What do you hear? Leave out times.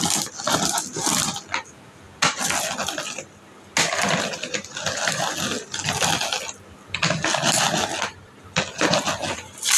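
Hand-pushed manual roller-brush sweeper (no motor) swept back and forth over a bedsheet in repeated strokes with short pauses. Its brush rollers rustle on the fabric and scattered rice grains click and rattle as they are picked up.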